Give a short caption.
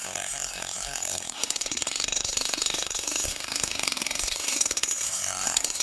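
Electric demolition breaker hammering continuously into old concrete foundation that is 300 mm thick and reinforced with steel mesh.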